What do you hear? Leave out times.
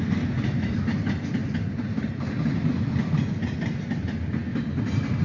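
Freight train of double-stack intermodal well cars rolling past at steady speed: a continuous low rumble of steel wheels on rail with clickety-clack over the rail joints.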